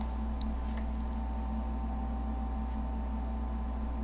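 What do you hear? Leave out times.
Steady low electrical hum with a constant background hiss and a few faint ticks.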